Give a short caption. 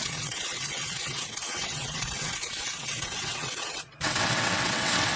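MIG welding arc crackling and sizzling on steel.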